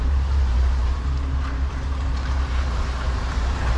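MAN truck's diesel engine running at low revs with a steady low drone, heard from inside the cab as the articulated lorry creeps through a tight turn.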